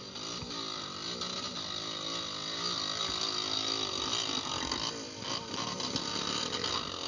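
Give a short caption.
Trail motorcycle engine revving again and again under load while the bike is stuck in a deep muddy rut, its pitch rising and falling as the rear wheel spins.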